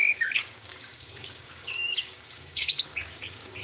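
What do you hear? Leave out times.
Several songbirds giving short whistled notes and chirps, with a few fast trills, over a steady sound of running water.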